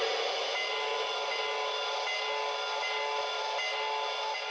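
Lionel PRR S2 turbine O-gauge model locomotive's onboard sound standing still: a steady hiss with a few held tones and very little bass.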